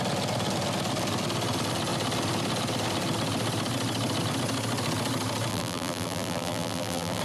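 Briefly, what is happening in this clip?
The two small cast-iron steam engines of a quarter-scale steam donkey running steadily on about 25 psi of steam. Their exhaust beats rapidly and evenly over a steady hiss of steam.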